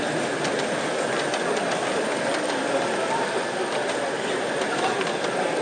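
Garden-scale model train of a blue locomotive and coaches running along the track, with a steady rolling rumble and light clicking of its wheels over the rail.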